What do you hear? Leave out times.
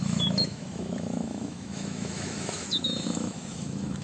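Domestic cat purring close by, a continuous throbbing low rumble. Behind it a small songbird sings two runs of evenly repeated notes alternating between two pitches, with a few short chirps in between.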